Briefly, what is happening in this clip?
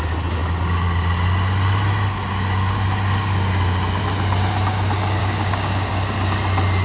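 Heavy diesel engine of a Shantui crawler bulldozer running steadily under load as it pushes soil.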